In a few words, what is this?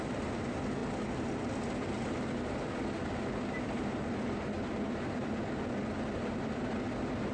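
car wash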